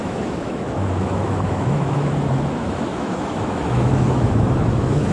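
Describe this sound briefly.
Sea surf breaking and washing over shore rocks, with wind buffeting the microphone.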